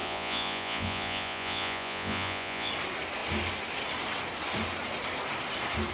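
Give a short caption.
Mechanised sedge-mat weaving loom running: a continuous clatter of gears and linkages.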